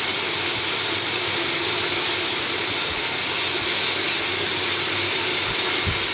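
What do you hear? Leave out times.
Metal lathe running at a steady speed, its chuck spinning a workpiece during a turning job: a constant mechanical whir with a hiss over it, and a few faint knocks.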